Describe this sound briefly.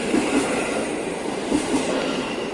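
Passenger train hauled by an EP07 electric locomotive passing at speed. The sound builds as the locomotive approaches.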